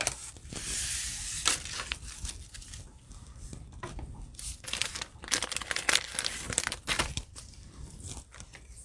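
Irregular crinkling and rustling of trading cards and plastic pack wrappers handled with nitrile-gloved hands, with scattered light crackles and taps.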